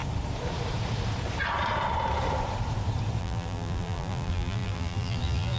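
A wild turkey gobbler gobbling once, about a second in, a rattling call lasting about a second.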